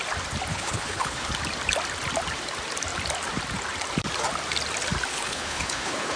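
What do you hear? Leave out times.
A shallow stream running over rocks, a steady rush of water with a few faint clicks and taps of handling.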